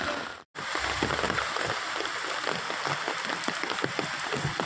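Rain falling on a wet street, an even hiss with many small drop ticks. The sound drops out for a moment just under a second in.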